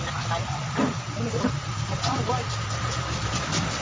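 Steady low mechanical hum, as of a motor running, throughout, with a couple of soft knocks about one and a half seconds apart.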